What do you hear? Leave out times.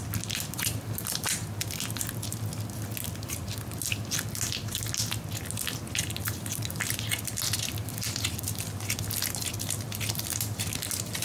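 Hands kneading, squeezing and stretching freshly mixed sticky slime, giving a dense, irregular run of short clicks and squelches as it sticks to and pulls off the skin.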